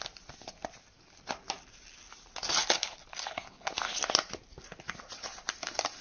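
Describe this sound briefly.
Yellow paper packet of a replacement mineral watch crystal being opened by gloved fingers.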